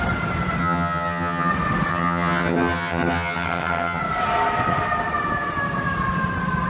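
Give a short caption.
Fire engine siren wailing: the pitch climbs quickly.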